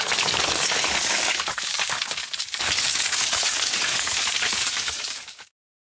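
Loose rock and rubble knocked free and tumbling down a cave shaft: a dense clatter of knocks and cracks that cuts off suddenly near the end.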